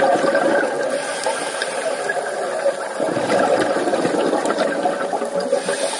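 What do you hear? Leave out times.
A scuba diver's regulator breathing underwater, heard through the camera housing.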